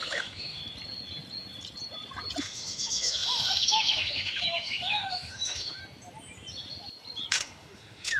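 Birds calling, with one fast trill that falls in pitch about three seconds in, over a steady high-pitched call; a few sharp clicks near the end.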